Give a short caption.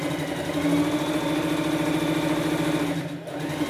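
Domestic sewing machine stitching at speed.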